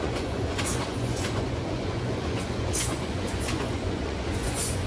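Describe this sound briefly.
Autorack freight train rolling past at close range: a steady rumble of wheels on rail, broken by irregular sharp clicks and clatter as the cars' wheels pass over the track.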